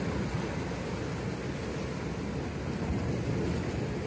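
Steady rumble of wind on the microphone mixed with the sea washing against shore rocks.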